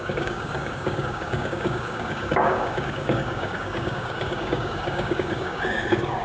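KitchenAid Artisan stand mixer running, its motor whining steadily while the beater knocks and slaps through a stiff cookie dough in the steel bowl. About six seconds in, the speed lever is pulled back and the whine drops to a lower pitch.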